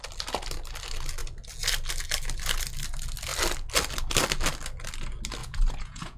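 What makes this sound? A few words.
packaging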